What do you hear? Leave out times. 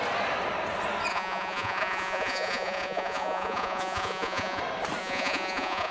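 Badminton rackets hitting shuttlecocks at irregular intervals from several courts at once, the sharp hits ringing in a large hall, over a steady background of players' voices.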